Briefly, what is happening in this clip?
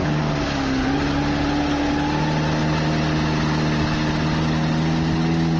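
Tractor engine running the rebuilt Vermeer hay cutter on a test run after its drive pod was reassembled.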